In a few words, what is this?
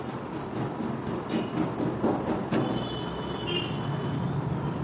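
traffic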